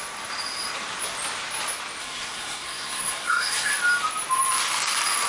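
A short, falling whistle about three and a half seconds in, over a faint steady hiss, followed by a few light clicks and rustles.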